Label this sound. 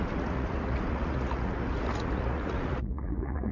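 river water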